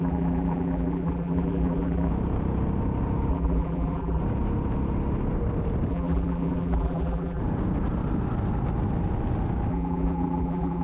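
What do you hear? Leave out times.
Go-kart engine running continuously at racing speed, heard from the driver's seat.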